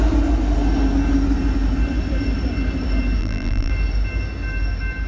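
Diesel locomotives at the tail of a Union Pacific freight train rumble past at speed, the rumble fading as the train clears the crossing. Under it, the grade-crossing signal bell rings steadily and stands out more near the end.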